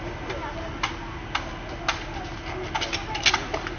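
Sharp clicks and slaps of a rifle drill, hands striking the rifles as a line of soldiers moves them. They come about two a second at first, then in a quick cluster near the end, over a faint murmur of voices.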